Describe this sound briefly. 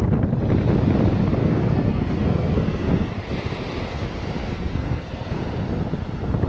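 Wind buffeting the microphone, with surf washing onto the beach behind it.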